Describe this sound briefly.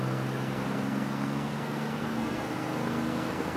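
Cummins inline-six turbodiesel in a Ram pickup doing a dyno pull. The engine revs up under load through several gear changes, its pitch climbing and dropping back at each shift.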